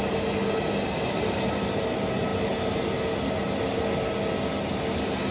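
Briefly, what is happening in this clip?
Engines of a taxiing Airbus A320-family jetliner running at taxi power.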